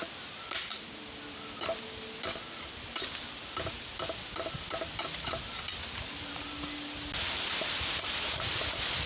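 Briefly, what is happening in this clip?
Machete striking green bamboo as it is chopped and split into strips.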